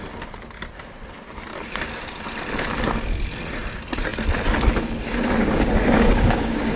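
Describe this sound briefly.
Mountain bike riding down a dirt singletrack.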